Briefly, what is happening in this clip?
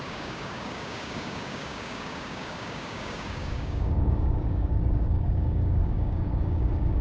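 Vehicle engine running with a steady low rumble and a few droning tones.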